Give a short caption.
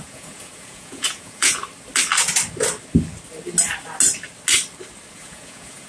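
Metal spoon and fork clinking and scraping against a plate in a run of short, sharp clicks.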